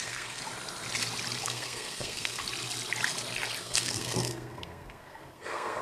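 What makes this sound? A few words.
water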